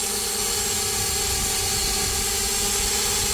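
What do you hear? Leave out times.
FPV multirotor's electric motors and propellers whining steadily, picked up by the onboard action camera, with a low rumble of wind and frame vibration on its microphone.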